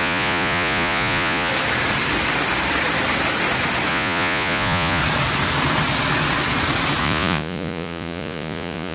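Waterfall splashing with a steady rush of falling water. About seven and a half seconds in it cuts off suddenly, leaving a quieter steady hiss.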